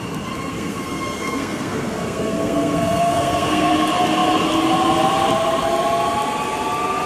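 Bombardier Talent 2 electric multiple unit pulling away and accelerating. The whine of its traction drive climbs steadily in pitch in several tones at once, over a rumble of wheels on rail. It grows loudest about halfway through.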